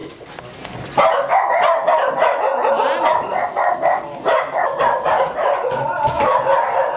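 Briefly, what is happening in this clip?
A dog barking over and over, mixed with several people talking at once.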